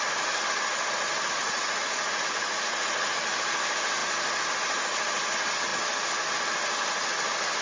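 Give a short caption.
Kubota ER470 four-row combine harvester running steadily: its diesel engine and machinery make an even mechanical noise with a few steady whining tones over it.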